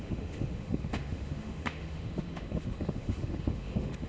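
Outdoor background with no speech: a steady low rumble of street and wind noise, with a few faint clicks.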